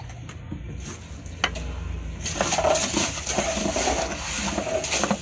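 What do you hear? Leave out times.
Wet cement mix being scooped with a plastic scoop and slapped and scraped into a wooden mould tray around metal forms.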